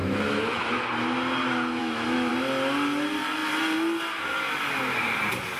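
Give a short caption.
BMW E36 320i rally car's straight-six engine driven hard past the microphone. The pitch climbs under acceleration and drops at gear changes and braking, with some tyre noise.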